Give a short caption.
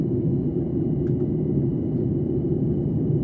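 Steady jet airliner cabin noise: the low, even rush of engines and airflow heard from a window seat.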